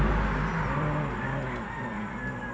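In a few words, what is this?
cat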